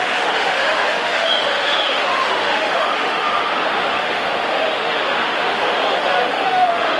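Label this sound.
crowd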